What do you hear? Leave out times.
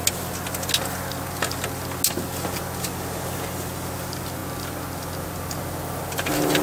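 Metal clinks and clicks of a socket and extension being handled and snapped onto a quarter-inch cordless impact driver.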